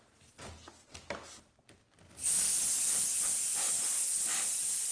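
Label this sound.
air blow gun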